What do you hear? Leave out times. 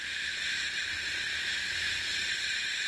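Go-kart engine running at speed on a track lap, its pitch rising and falling through the corners, heard from a camera mounted on the kart.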